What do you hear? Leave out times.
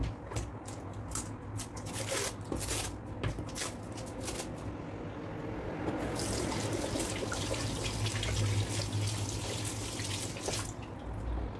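Kitchen tap running into a sink in spells, water splashing as long eggplants are rinsed and rubbed by hand.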